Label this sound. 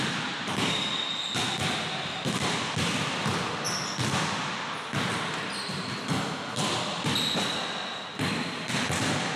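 basketball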